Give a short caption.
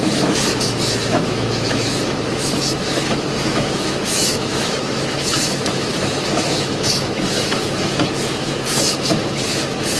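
Sewer inspection camera's push cable being fed through the pipe by hand: repeated rubbing and scraping strokes over a steady low hum.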